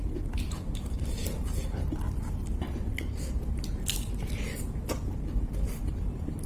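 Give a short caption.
Close-miked chewing and crunching of food, starting with a bitten piece of raw cucumber, with many short crisp crunches and mouth clicks scattered through.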